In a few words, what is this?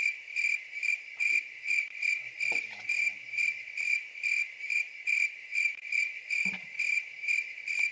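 cricket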